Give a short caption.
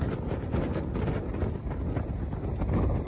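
Wind buffeting the microphone: a loud, gusty low rumble that rises and falls without a break.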